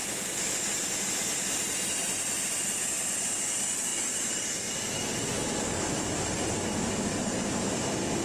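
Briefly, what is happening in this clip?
Loud, steady industrial machinery noise from a waste-gasification power plant.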